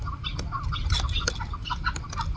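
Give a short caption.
Chukar partridges calling: a long run of short, rapid clucking notes, over a low rumble.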